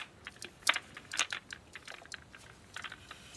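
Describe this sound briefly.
Small plastic toy gumball machine being worked by hand: many separate sharp clicks and knocks of hard plastic, and several rattling runs of gumballs clattering down its clear plastic spiral chute.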